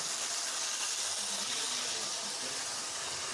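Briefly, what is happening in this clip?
Model railway train running on its track.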